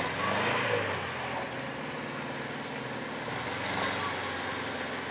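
Engine of an SUV converted to rubber tracks running as it crawls through slush, a little louder in the first second, with the tracks churning through the wet snow.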